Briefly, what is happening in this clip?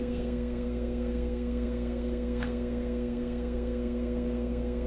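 Steady electrical hum, like mains hum, with a few faint ticks.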